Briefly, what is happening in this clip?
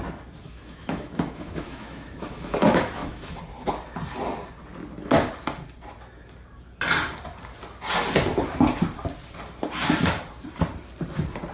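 Cardboard shipping box being cut open with scissors and unpacked.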